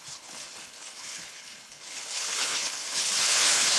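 Rustling and crumpling of tarp, cloth and plastic as stored items are handled and pushed aside, faint at first and getting loud about two seconds in.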